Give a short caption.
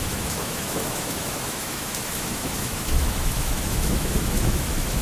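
Thunderstorm.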